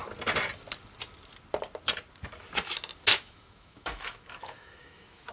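Paper trimmer and cardstock being handled and moved aside: scattered short clicks and brief paper rustles, the sharpest click a little past three seconds in.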